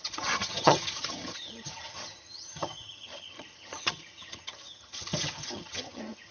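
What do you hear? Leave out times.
Farm animals.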